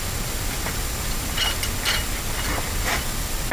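A few light clicks and taps from objects being handled on a workbench, four of them in the second half, the last one the clearest, over a steady low hum.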